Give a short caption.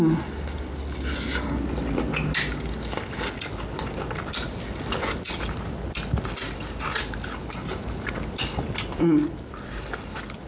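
Close-up eating sounds of a person biting and chewing sauce-coated corn on the cob: irregular wet smacking clicks of mouth and kernels.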